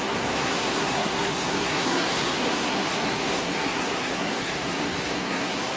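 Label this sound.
ocean surf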